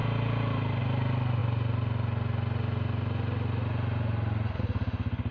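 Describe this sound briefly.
CFMoto CForce 550 ATV's single-cylinder engine running at low speed as the quad crawls through snow on a slope.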